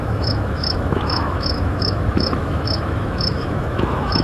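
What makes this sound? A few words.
chirping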